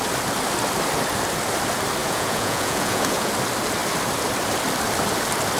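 Small pocket-water mountain creek rushing steadily, an even wash of running water close by.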